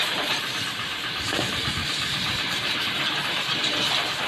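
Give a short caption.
An engine running steadily, with uneven surges in loudness.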